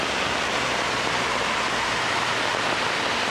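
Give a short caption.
Steady hiss of heavy rain and car tyres running through water on a soaked motorway, with a low hum from passing engines.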